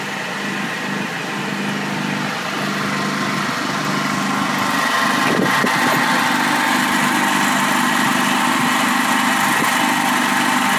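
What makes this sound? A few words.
engine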